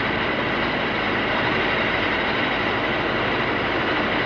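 Steady machine-shop noise from a grinding machine working a crankshaft forging, an even, unbroken rushing with a faint higher ring.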